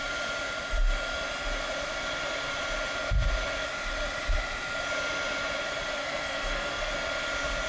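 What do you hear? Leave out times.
Craft heat gun blowing steadily with a constant whine, drying wet molding paste on a card.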